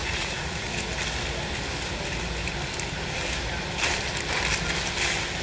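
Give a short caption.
Paper burger wrapper crinkling as it is peeled open, over a steady low rumble.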